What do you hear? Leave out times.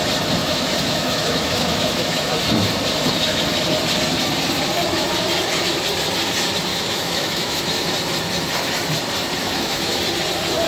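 Steady hiss and rumble of cooking on high gas flames, several large steel karahis of desi chicken boiling and sizzling hard.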